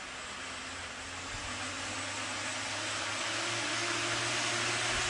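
FPV racing quadcopter's four 1806-size 2280 kV brushless motors spinning 3D-printed props, a steady whirring rush that grows steadily louder as the throttle is eased up while the drone is still on the floor.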